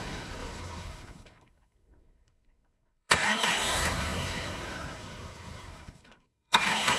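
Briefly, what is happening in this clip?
A series of separate engine start-ups, six in all, each beginning abruptly and dying away, with short silences between them.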